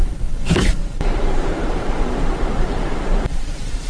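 A single sharp click about three-quarters of a second in, as a seat's fabric pull-strap release is worked, then a couple of seconds of soft rustling as a hand moves over the seat upholstery.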